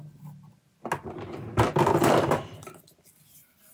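Rummaging among makeup things: about two seconds of rustling and clattering, with a couple of sharp knocks about two seconds in.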